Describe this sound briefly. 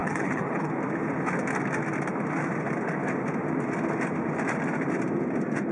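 Steady noise of an Airbus A320's jet engines and rushing air, heard inside the cabin, with a few faint crackling clicks.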